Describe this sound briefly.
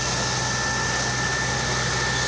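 Fire truck engine running steadily under a constant hum.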